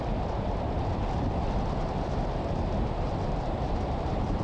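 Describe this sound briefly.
Steady road noise from a car driving: tyre and wind noise, an even rumble with most of its weight low and no change in pace.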